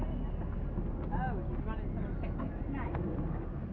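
Brief, indistinct voices over a steady low background rumble of outdoor ambience.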